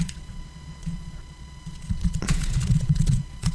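Typing on a computer keyboard: irregular, sharp key clicks, with a quick run of keystrokes about two-thirds of the way through and a harder keypress near the end.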